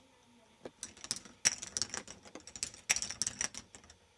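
Balls in a K'nex ball machine clattering along plastic tracks and through its parts: rapid runs of sharp plastic clicks, bunched around a second in and again about three seconds in, with a few single clicks between.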